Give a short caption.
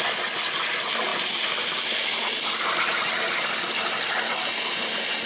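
Water-jet cutting machine's high-pressure jet cutting a panel.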